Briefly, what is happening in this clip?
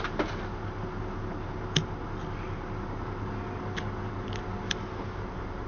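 Mercedes-Benz Citaro C2 Euro 6 city bus engine idling steadily at a stop, with a low hum and a steady tone.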